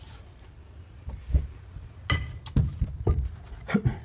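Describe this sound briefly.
A cloth rubbing faintly along steel side-by-side double gun barrels as the lubricant is wiped off.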